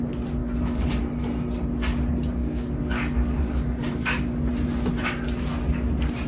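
Soft wet squishing and smearing of a bare hand spreading Sculptamold paste over a plaster-cloth tunnel form and scooping more from a metal coffee can, with faint scrapes every second or so over a steady low hum.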